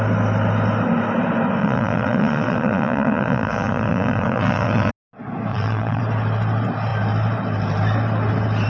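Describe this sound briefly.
Diesel engine of a JG90Z wheeled excavator running steadily under working load, a constant low drone.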